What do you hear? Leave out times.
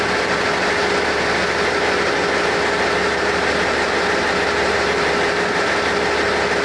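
KiHa 40 diesel railcar's engine idling while the railcar stands at the platform.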